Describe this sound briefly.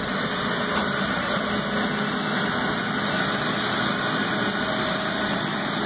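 Hydraulic scrap shear baler running under load.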